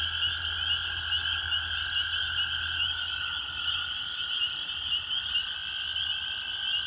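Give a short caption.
Spring peepers calling in a dense chorus of high, rapid peeps.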